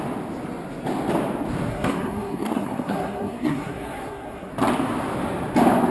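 A padel rally: the ball being struck by padel rackets and bouncing, heard as several sharp thuds about a second or more apart, the loudest near the end.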